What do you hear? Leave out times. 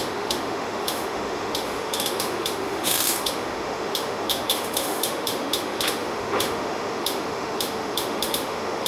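A cicada being batted and mouthed by cats on a wooden floor: irregular dry clicking and rattling.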